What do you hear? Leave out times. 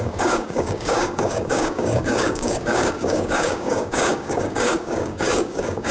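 Metal plough plane cutting a groove along the edge of a wooden board.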